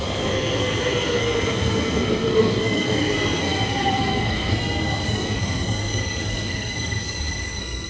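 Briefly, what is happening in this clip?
Stockholm metro train pulling in and braking. Its motor whine falls in pitch as it slows, over a steady high wheel squeal and rumble.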